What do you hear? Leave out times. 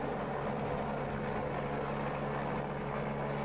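Helicopter taking off and climbing away.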